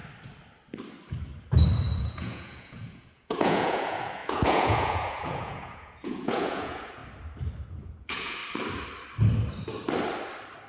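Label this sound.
squash ball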